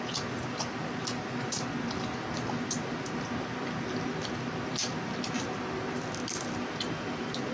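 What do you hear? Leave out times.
Small crabs (alimasag) being cracked and picked apart by hand and eaten close to the microphone.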